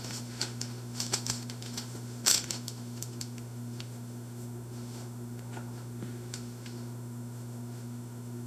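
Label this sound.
handling noise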